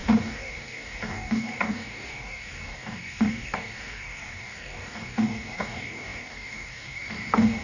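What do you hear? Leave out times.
A thick sauce with chicken simmering in a frying pan on a gas burner.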